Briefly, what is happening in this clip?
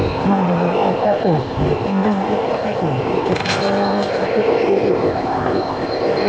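Bissell upright vacuum cleaner running over shag carpet, its motor whine steady but dipping in pitch a few times as it bogs down.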